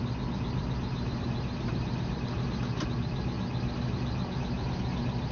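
Packaged HVAC unit running with its supply blower fan on, a steady low mechanical hum. A brief knock comes near the end.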